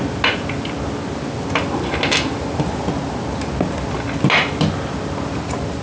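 Scattered sharp plastic clicks and taps as LiPo battery main charge-lead connectors are pushed together and handled. There are about six clicks, the loudest about four and a half seconds in.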